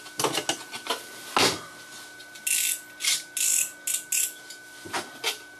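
Plastic clamshell package of RAM modules being handled: a few clicks and one sharp knock about one and a half seconds in, then several short bursts of plastic crackling, and two small clicks near the end.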